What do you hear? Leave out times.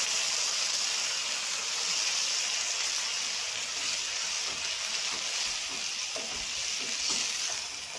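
Loud sizzle as buttermilk hits a hot pan of fried okra, fading slowly as the curry is stirred with a wooden spatula.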